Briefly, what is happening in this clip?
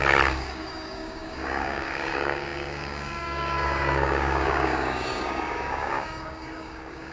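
Electric RC helicopter flying 3D manoeuvres in the distance. Its rotor and motor whine keeps rising and falling in pitch, with repeated swells of louder blade noise as the collective is pumped under load.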